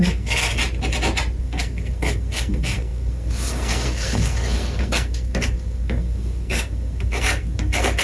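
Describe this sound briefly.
Soft pastel stick scratching and rubbing across paper in an irregular run of short, dry strokes.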